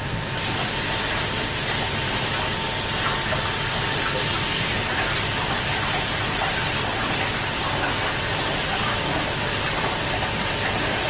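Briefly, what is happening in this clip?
Steady hiss of steam from a stovetop pressure cooker.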